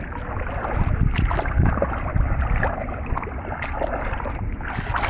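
Shallow water sloshing and splashing as a man wades knee-deep and gathers in a wet cast net, with scattered small splashes over a steady low rumble.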